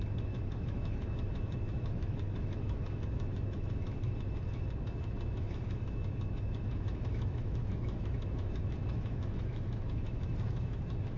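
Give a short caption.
TEM2 diesel locomotive's six-cylinder PD1M diesel engine running steadily, heard from the cab as a loud, even low drone.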